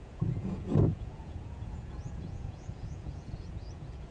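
A heavy wooden board thuds down onto a wooden frame about a second in, after a lighter knock. Faint, short high chirping follows.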